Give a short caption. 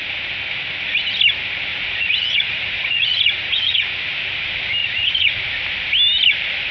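Bald eagle eaglet's high-pitched food-begging calls.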